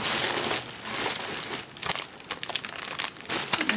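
Plastic packaging of craft supplies crinkling as it is handled, with a run of light clicks and taps in the second half.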